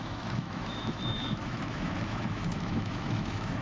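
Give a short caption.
Heavy rain drumming on a car's roof and windscreen, heard from inside the moving car, over a steady rumble of engine and tyres on the wet road.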